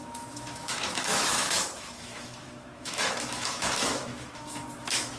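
Sulphur-crested cockatoo tearing and chewing newspaper with its beak: two bursts of paper crackling and ripping, the first just over half a second in and the second past the midpoint, then a couple of sharp paper snaps near the end.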